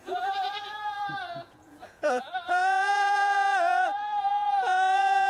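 Buck goat calling in three long, drawn-out bleats. Each is held steady with a slight waver, and the third is still going at the end. These are the courting calls of a buck flirting with a doe.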